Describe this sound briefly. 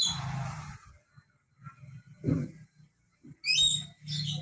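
Dusky lory screeching.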